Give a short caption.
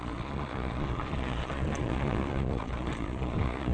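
Specialized Enduro Comp 650b mountain bike riding down a rocky gravel trail: tyres crunching over gravel and rock, with short rattles and knocks from the bike over bumps. Wind rushes over the microphone throughout.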